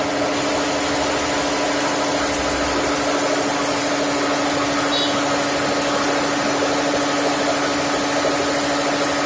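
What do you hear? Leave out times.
Electric flour mill (pulverizer) running steadily while grinding grain into flour, a constant whirring hum.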